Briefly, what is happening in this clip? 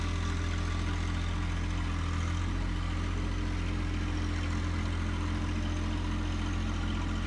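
John Deere 1025R compact tractor's three-cylinder diesel engine running steadily as the tractor drives slowly with the mower deck lifted on its front loader.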